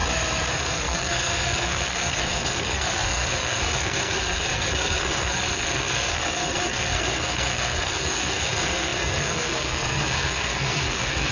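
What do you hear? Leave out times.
Handheld electric drum drain auger running steadily, its motor whining as the spinning cable works into a kitchen sink drain line clogged with grease.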